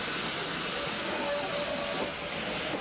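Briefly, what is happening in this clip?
Carriages of a metre-gauge steam train rolling past close by: a steady rushing noise of wheels running on rail.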